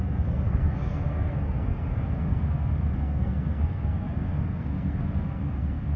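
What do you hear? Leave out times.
Steady low rumble of an inland cargo ship's diesel engine.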